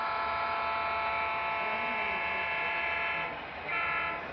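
Model diesel locomotive's multi-chime horn from its sound decoder: one long blast that breaks off about three and a half seconds in, then one short blast.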